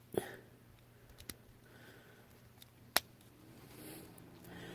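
Aqua Cyndeous Bakugan plastic toy being folded by hand: a few faint, sharp plastic clicks, the sharpest about three seconds in, as its parts are pushed toward ball form without snapping in.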